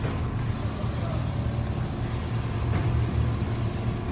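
Quilting machines running in a factory hall: a steady low machine hum under an even clatter, with a few short sharp clicks.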